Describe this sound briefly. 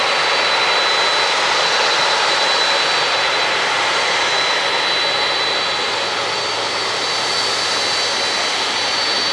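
Boeing 767-300 freighter's jet engines running at low power while it taxis after landing.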